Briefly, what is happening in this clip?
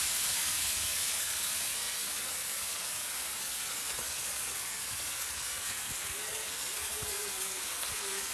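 Heavy monsoon rain falling on a waterlogged street: a steady, dense hiss.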